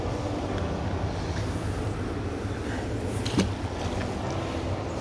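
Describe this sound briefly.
Steady low outdoor rumble.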